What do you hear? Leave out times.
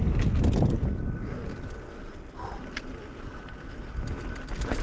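Mountain bike riding along a dirt forest trail: tyres rumbling and crunching over the dirt while the bike rattles and knocks over bumps.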